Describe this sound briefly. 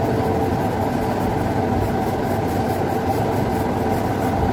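A steady mechanical drone with several held tones.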